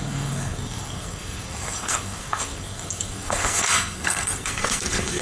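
A few light knocks and scrapes as a tubeless scooter tyre, off its rim, is picked up and turned over by hand; the loudest is a short scrape about four seconds in.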